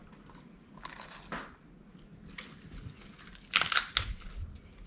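Fresh lettuce and herb leaves rustling and crackling as they are picked from a platter and laid on a softened rice paper wrapper, in several short bursts, the loudest about three and a half seconds in. A short low thump comes right at the end.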